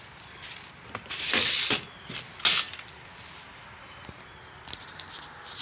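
Handling rustle and knocks of someone moving about inside a small camper trailer: a short rustle about one and a half seconds in, one sharp click about two and a half seconds in that is the loudest sound, then a run of light clicks and taps near the end.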